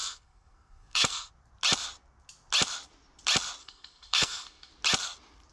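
Airsoft rifle firing seven single shots in semi-automatic, one roughly every three-quarters of a second, each a sharp crack with a short tail.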